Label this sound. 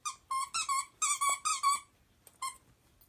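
squeaky toy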